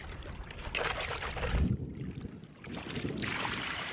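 Water sloshing and splashing as a bucket of freshly gathered oysters is rinsed in shallow seawater; about three seconds in, the muddy water starts pouring out of the tipped bucket into the shallows and keeps splashing.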